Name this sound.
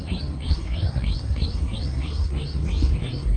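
bird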